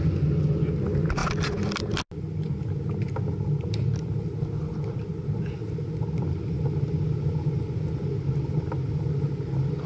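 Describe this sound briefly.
Wind buffeting and road noise on a bicycle-mounted camera's microphone while riding: a loud, steady low rumble.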